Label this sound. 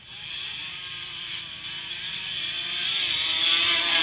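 ATV engine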